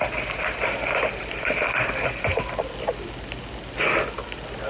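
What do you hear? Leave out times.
Small crinkles and clicks of packaging being handled.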